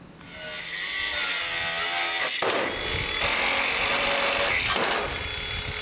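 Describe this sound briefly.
Metalworking in a workshop: power tools grinding steel in several stretches.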